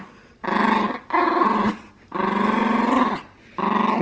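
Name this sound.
dog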